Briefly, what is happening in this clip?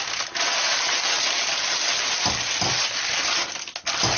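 Stiff parchment baking paper crinkling and rustling loudly as it is pressed and folded by hand into a cake tin.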